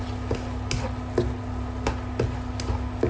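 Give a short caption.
Minced pork and diced cucumber sizzling loudly in a pan while being stirred.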